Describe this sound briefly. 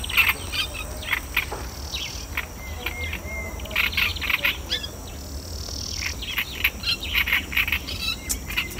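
Small birds chirping in quick runs of short, sharp high notes, over a steady high insect hum.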